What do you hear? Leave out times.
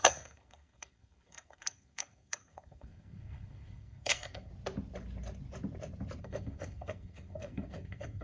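Socket ratchet clicking in short rapid runs, with taps of the metal socket and tools, as bolts at a small-block Chevy's thermostat housing are turned.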